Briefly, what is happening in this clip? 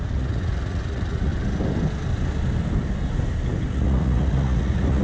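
Steady road traffic noise with a low rumble, heard from a bicycle riding along a road.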